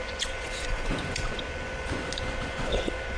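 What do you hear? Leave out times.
A person chewing bakso (beef meatballs) close to the microphone, with wet, irregular mouth clicks and smacks.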